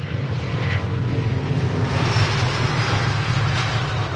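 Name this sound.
jet airliner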